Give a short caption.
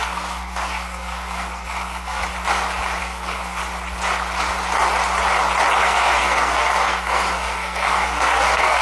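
A crowd of assembly members applauding.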